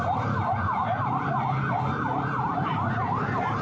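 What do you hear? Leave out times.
Police siren on a rapid yelp, a fast rising-and-falling wail that keeps going without a break, over a low background rumble.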